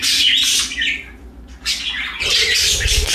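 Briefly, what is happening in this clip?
Pet budgerigars chirping and chattering in repeated bursts of high, busy calls.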